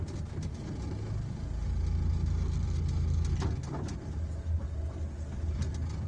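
Miniature railway locomotive's engine running steadily as the train rolls along, with a low hum and scattered clicks of the wheels over the rails and points.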